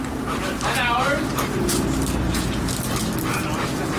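Rottweiler whining, with a short high whine about a second in.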